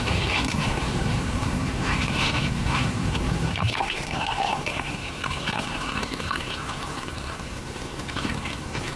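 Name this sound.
kitchen sounds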